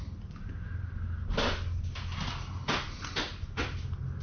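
A handful of separate sharp clicks and knocks, the loudest about one and a half seconds in, from metal parts or tools being handled on a workbench. A steady low hum runs underneath.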